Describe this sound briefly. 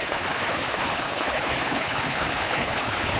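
Heavy rain pouring in strong wind: a steady, even rushing hiss that holds unchanged throughout.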